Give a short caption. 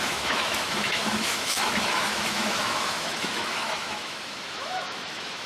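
Steady rain falling, with scattered sharp drops striking a hard surface.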